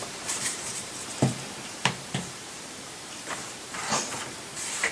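Paintbrush mixing watercolour in the well of a metal paint-box palette: faint swishing, with several light taps of the brush against the palette.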